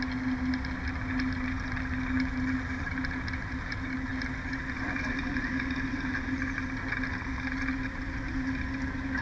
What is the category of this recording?
Soundscapes > Nature